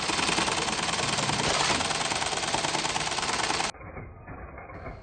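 Reece buttonhole machine stitching a gimped keyhole buttonhole through a leather jacket's cuff, a loud, fast, even clatter of needle strokes. The loud stitching stops abruptly about four seconds in and a quieter machine sound follows.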